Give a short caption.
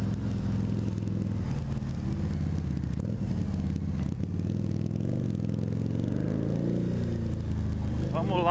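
Harley-Davidson V-Rod Muscle's 1250 cc liquid-cooled V-twin, breathing through Vance & Hines Competition Series slip-on exhausts, running at low speed in traffic with its revs rising and falling gently, heard from a microphone inside the rider's helmet.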